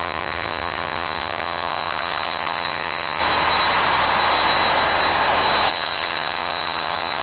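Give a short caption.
Jet airliner engines at takeoff power. First an Airbus A350's Rolls-Royce Trent XWB turbofans hold a steady drone with one clear tone as it climbs away.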